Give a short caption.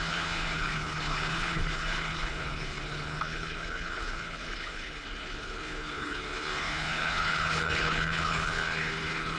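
Small single-cylinder four-stroke Honda dirt bike engines revving up and down over and over during burnouts and donuts.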